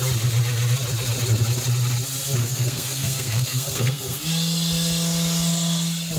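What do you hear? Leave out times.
Corded electric detail sander running against a fiberglass boat hull, sanding off old Bondo filler. Its motor hum wavers in pitch.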